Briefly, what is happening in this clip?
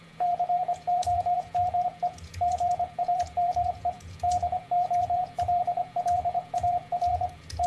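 Morse code from a computer trainer sending random words at 25 words a minute: a single pure tone set to 700 Hz pitch, keyed on and off in dots and dashes with short gaps between words.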